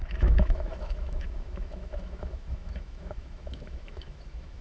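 Muffled water noise around a kayak, heard from underwater, with a heavy low thump about half a second in and scattered light clicks.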